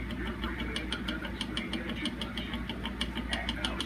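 A 1/8-scale Rider-Ericsson hot-air engine model running, its moving parts clicking lightly and evenly several times a second over a steady low hum.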